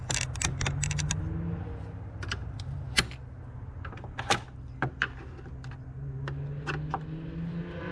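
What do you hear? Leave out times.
Sharp metallic clicks and snaps at irregular intervals as hose clamps are worked onto the fuel hoses with pliers, over a steady low rumble of a vehicle engine.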